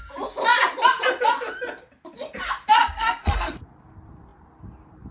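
Loud laughter, broken by a couple of dull thumps. After it comes a quiet stretch, then one sharp click near the end.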